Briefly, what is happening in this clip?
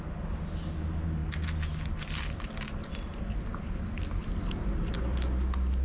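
A cat crunching dry kibble.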